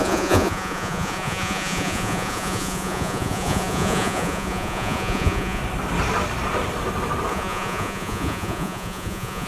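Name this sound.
excavator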